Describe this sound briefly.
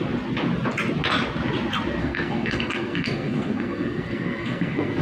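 Close-up eating sounds: short, irregular clicks, smacks and slurps as cooked freshwater snails in coconut milk are sucked and picked from their shells and chewed.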